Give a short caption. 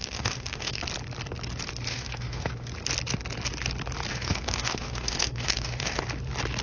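Plastic-wrapped cardboard soap pack (Irish Spring two-bar pack) crinkled and tapped in the fingers: a continuous run of quick crackles and taps. A steady low hum sits underneath.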